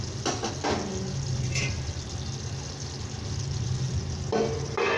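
A metal spoon clinking and scraping in an aluminium kadhai of simmering aloo gobi, with a few sharp clinks in the first two seconds. Near the end come two loud ringing metal clanks, a steel plate being set on the pan as a lid, over a steady low hum.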